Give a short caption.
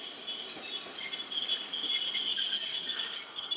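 Hankai Tramway tram car 503's steel wheels squealing against the rails as it rounds a curve, several high steady tones over a low rolling rumble.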